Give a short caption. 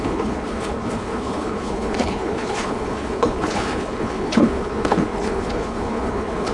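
Honeybee colony buzzing steadily from an opened hive, a loud, busy colony. A few sharp clicks and knocks of a metal hive tool working the wooden frames loose.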